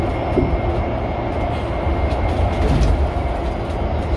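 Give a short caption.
Cabin noise of a Mercedes-Benz eCitaro G articulated electric bus under way: a steady low rumble of tyres and chassis with a faint steady high tone, and a few short knocks and rattles as it rides over the road.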